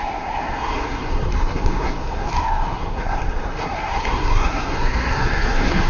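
Traxxas X-Maxx RC monster truck's brushless electric motor and drivetrain whining, the pitch rising and falling with the throttle, over a rumble of its tyres on a gravel path.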